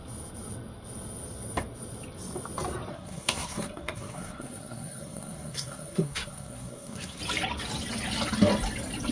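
Water with bay leaves and salt boiling hard in a wide stainless steel pot, bubbling steadily, with a few light clicks as a ladle touches the pot.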